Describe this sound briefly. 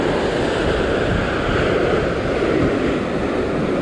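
Ocean surf washing and breaking against a coastal rock ledge.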